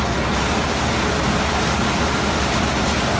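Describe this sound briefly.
Steady, loud rushing noise of a heavy mineral gravity-separation plant running, with slurry flowing through its pipes and spiral chutes.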